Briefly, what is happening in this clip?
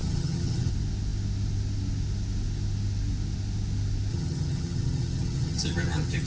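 Two marine air conditioners, a Dometic 12,000 BTU and a Mabru 4,200 BTU unit, running with a steady low hum.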